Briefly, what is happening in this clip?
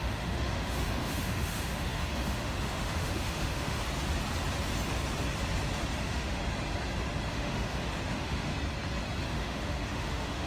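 Freight train cars rolling past close by: a steady, loud rumble and clatter of steel wheels on the rails as double-stack container cars give way to rock hopper cars.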